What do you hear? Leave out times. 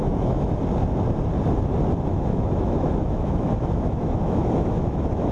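Steady wind rush on the microphone of a camera riding on a Suzuki V-Strom 650 motorcycle at road speed, mixed with the motorcycle's running and road noise.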